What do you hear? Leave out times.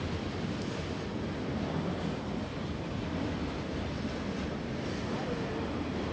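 CSX freight train of enclosed autorack cars rolling past: a steady rumble of steel wheels running on the rails.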